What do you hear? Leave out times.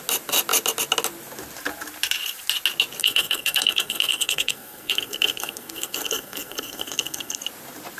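A screwdriver scraping light, flaky rust out of the rusted housing of a trash pump, in irregular scratching strokes.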